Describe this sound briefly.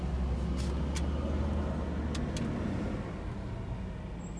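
Sterling Condor garbage truck driving off.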